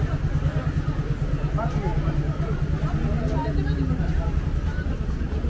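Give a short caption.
Busy street ambience: scattered talk of passers-by over a steady low rumble.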